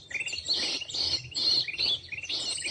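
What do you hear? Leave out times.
Many small birds chirping rapidly and continuously, their calls overlapping.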